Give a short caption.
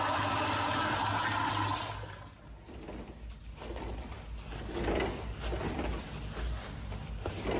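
Commercial toilet's push-button flushometer valve flushing.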